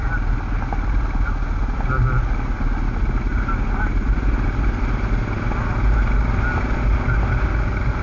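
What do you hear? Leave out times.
Dual-sport motorcycle engine running steadily while riding a gravel road, heard through a helmet camera with heavy wind rumble on the microphone.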